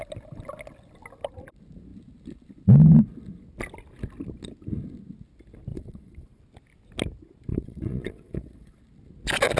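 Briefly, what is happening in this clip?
Water sloshing and gurgling against an underwater camera housing near the surface.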